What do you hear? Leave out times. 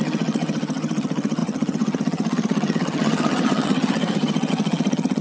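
Small motorcycle engines running at a steady road speed close by, with a steady drone.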